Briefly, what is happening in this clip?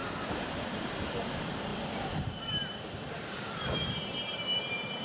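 JR Central 313 series electric train braking to a stop at a platform. Its brakes and wheels squeal in short gliding whines over the rumble of the running gear.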